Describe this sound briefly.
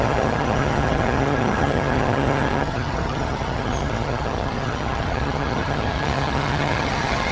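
Mercedes-Benz eCitaro electric city bus driving: steady rolling road and tyre noise.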